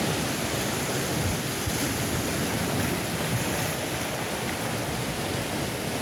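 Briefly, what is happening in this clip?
Sea surf washing in over rocks in a rocky gorge.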